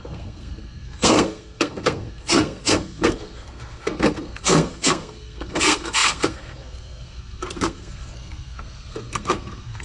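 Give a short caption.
Irregular series of short scraping strokes, some in quick runs of three or four, as something is rubbed or scraped by hand, over a faint steady hum.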